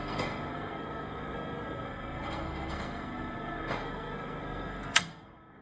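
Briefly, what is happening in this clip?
Steady electrical hum from an industrial control cabinet, with a few light relay clicks.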